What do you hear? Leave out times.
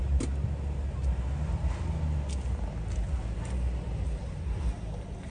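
Car driving on a snowy road with snow chains on its tyres.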